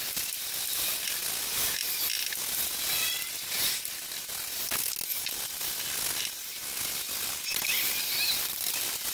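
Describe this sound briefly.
Small paint roller rolling chalk-style furniture paint onto wooden sideboard panels: a faint, sticky hiss.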